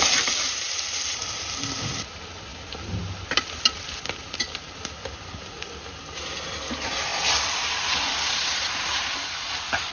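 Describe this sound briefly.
Mutton curry frying in hot oil in a pressure cooker pot.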